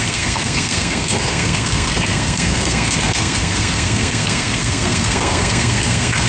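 Rain mixed with hail falling on a wet concrete patio: a steady hiss of rain with many sharp scattered ticks of stones and drops striking.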